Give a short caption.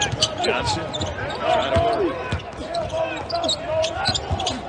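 Basketball being dribbled on a hardwood court, a run of short bouncing knocks.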